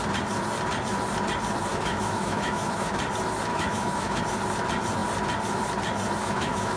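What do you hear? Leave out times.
Heidelberg GTO 46 offset printing press running and printing sheets.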